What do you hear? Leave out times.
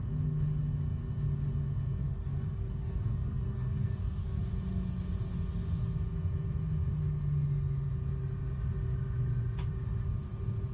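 Z 20500 double-deck electric train running, heard from the cab.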